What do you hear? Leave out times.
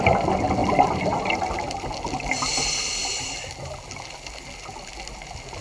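Scuba regulator breathing underwater.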